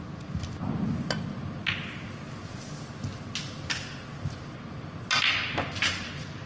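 Snooker balls clacking: sharp clicks of cue tip on cue ball and cue ball on object ball, a few single knocks and then a loud close double click about five seconds in, over a quiet arena hush.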